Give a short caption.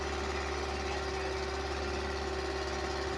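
Engine of a wooden motor boat running steadily under way, at an unchanging pitch.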